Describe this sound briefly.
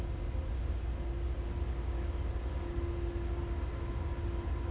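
Cab noise of a Siemens class 189 (ES64F4) electric locomotive.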